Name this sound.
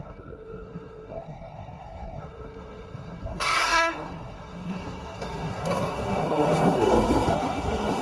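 level crossing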